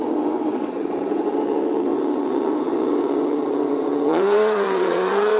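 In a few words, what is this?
motorcycle engine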